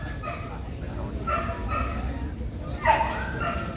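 A dog whining and yipping in a few short, high-pitched calls over a low murmur of crowd chatter.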